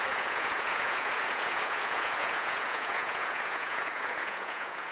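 Audience applauding, dense and steady, beginning to die away near the end.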